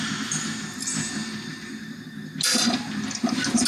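Flush cutters snipping a component lead off a circuit board once, a sharp snip about two and a half seconds in, against a faint background hiss.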